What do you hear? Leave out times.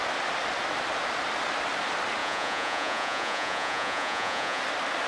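River rapids rushing over boulders.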